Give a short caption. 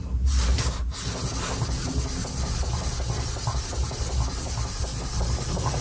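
Steel plane iron from a rabbeting block plane rubbed back and forth flat on a 40-micron sharpening plate: a steady gritty scraping as the back of the blade is flattened and polished.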